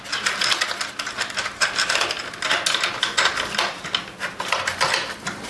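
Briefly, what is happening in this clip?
Small screwdriver driving Phillips head screws into the nose of a model plane to fix the front undercarriage: a quick, irregular run of clicks and ticks.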